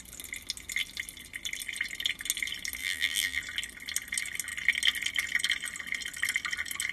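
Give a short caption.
Brewed coffee dripping from a plastic cone pour-over dripper into the vessel below.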